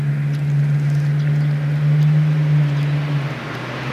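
Steady low hum of an engine, the loudest sound, which fades away about three and a half seconds in. Faint, brief high chirps from sparrows sound over it.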